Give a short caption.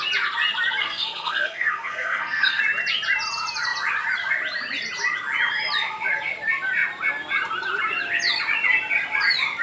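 Several caged white-rumped shamas (murai batu) singing against one another, a dense overlapping mix of whistles, chirps and fast trills with no pause.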